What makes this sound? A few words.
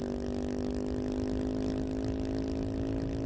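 motorcycle engine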